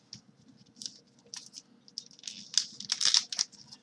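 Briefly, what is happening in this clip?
Wrapping paper on a package being torn open and crumpled by hand.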